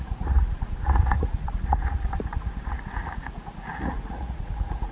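Muffled underwater sound picked up by a submerged camera: an irregular low rumble with scattered sharp clicks and knocks.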